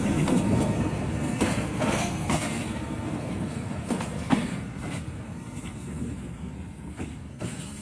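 Freight train of loaded flat wagons rolling along the track behind a D19E diesel locomotive: a low rumble with irregular wheel clacks over the rail joints, fading steadily as the train draws away.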